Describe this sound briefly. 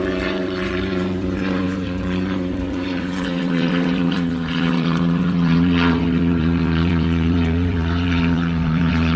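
Propeller plane flying overhead.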